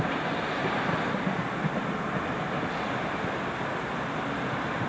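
Steady rumble of multiple-unit trains running on the station's platform lines, with no sharp sounds.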